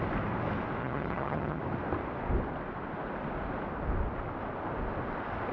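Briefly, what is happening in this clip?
Steady rushing of whitewater river rapids, heard from a kayak on the water.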